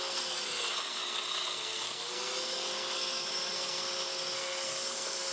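Festool DF 500 Domino joiner running while plunging a through mortise into 18 mm plywood. Its motor pitch dips about half a second in as the cutter bites and climbs back up a second or so later. A dust extractor runs steadily through the hose alongside it.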